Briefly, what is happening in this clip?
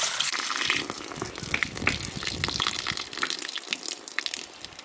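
A knife cutting through dried meat on a wooden board, with scattered taps and knocks.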